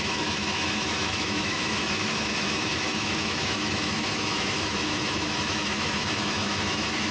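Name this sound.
band saw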